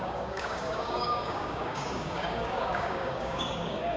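A few sharp clicks of table tennis balls striking tables and bats, spaced a second or so apart rather than in a rally. They sound over a steady background of voices in a large, echoing hall.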